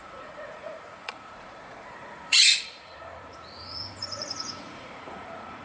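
Monk parakeet giving a single loud, harsh squawk about two and a half seconds in. A fainter rising whistle and a quick run of about six high bird notes follow a second later.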